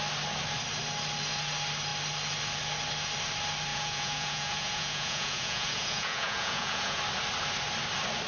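Sawmill band headrig and log carriage at work, the band saw cutting a log as the carriage feeds it through: a loud, steady mix of blade-on-wood noise and machinery hum. The low hum drops out about six seconds in.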